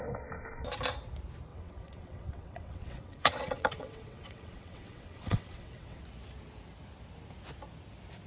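A few sharp knocks of tulip poplar wood against a wooden plank bench, four in all, the loudest a little under three and a half seconds in and just under five and a half seconds in.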